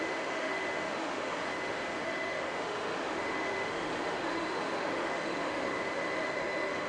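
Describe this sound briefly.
LL-283 (Q5) robot vacuum cleaner running steadily, its suction fan giving a constant rushing hum with a steady high whine as it cleans a tiled floor.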